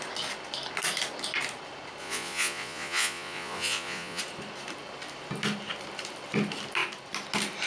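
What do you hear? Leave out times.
Scissors snipping repeatedly, cutting the thin plastic bottle mould away from set gelatin.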